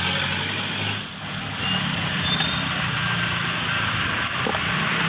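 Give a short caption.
Steady, loud running of motor vehicle engines and traffic, with a low hum that drifts slightly in pitch, and a few light clicks.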